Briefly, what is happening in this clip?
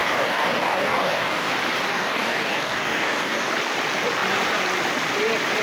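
Steady rush of a shallow rocky stream flowing over boulders.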